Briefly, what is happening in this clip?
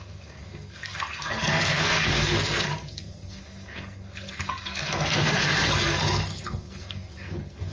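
Two large water-soaked sponges squeezed and wrung by hand over a stainless steel sink.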